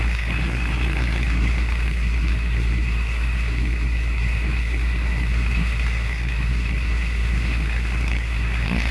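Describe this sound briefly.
Small engine of an aerial survey aircraft running steadily, close to its onboard camera, with an even pitch and a high steady whine on top.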